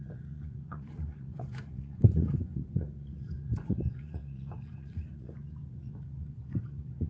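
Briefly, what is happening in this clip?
Irregular knocks and bumps of handling in a kayak while a large hooked fish is worked alongside, over a steady low hum.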